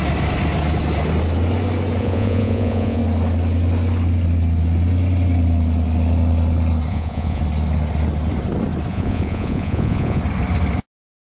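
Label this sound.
car engine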